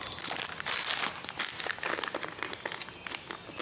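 Hands rummaging through small hardware for a number 8 washer: a rapid, irregular series of rustles and small clicks.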